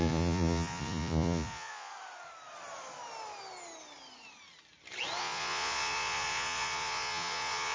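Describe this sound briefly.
DeWalt drill with a wheel attachment spinning against a rusty steel axe head, scrubbing off surface rust.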